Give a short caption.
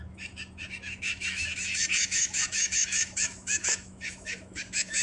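Nestling birds calling to beg while being hand-fed from a syringe.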